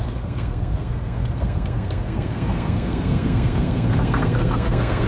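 Automatic tunnel car wash heard from inside the car: a steady low noise of the wash machinery and spraying water on the car body, growing louder about halfway through as the spinning cloth brushes reach the car and scrub over its glass.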